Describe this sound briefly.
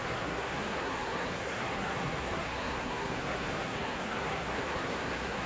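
Fast river running over rocks and rapids: a steady, loud rush of water.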